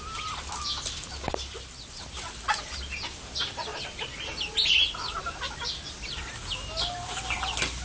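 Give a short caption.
Backyard hens clucking in short, bending calls, with quick runs of high thin peeps from a chick. A few sharp clicks are heard along the way.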